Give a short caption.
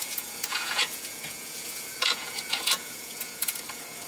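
Wood lathe running with a steady whine while a gouge cuts into a spinning wooden blank, in several passes with short pauses between them. Before it, scattered clicks and knocks of a metal chuck being worked by hand.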